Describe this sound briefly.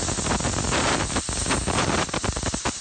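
Oxy-fuel cutting torch hissing steadily as its oxygen jet cuts through steel, with continuous crackling from the molten metal and spraying sparks.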